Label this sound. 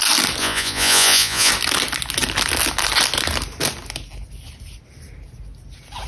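foil wrapper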